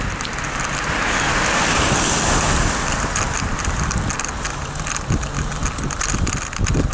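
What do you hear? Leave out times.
Bicycle ride recorded from a handlebar-mounted camera: wind rumbling on the microphone, with frequent rattling clicks and knocks from the bike and mount over the road surface.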